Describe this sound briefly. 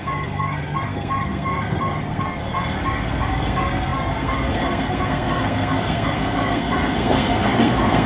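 Diesel locomotive drawing closer with its engine running under load, growing louder.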